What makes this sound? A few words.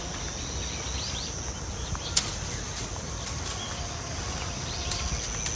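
bird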